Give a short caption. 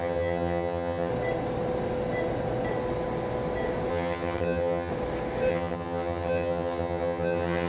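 Operating-room background.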